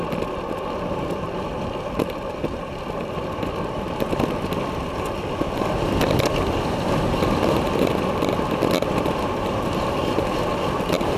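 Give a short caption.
Wind rushing over the microphone and tyre noise from a road bicycle racing on a concrete street, a steady rushing rumble.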